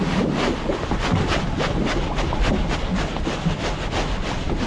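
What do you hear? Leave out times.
Wind buffeting the microphone on an open boat, over water lapping at the hull.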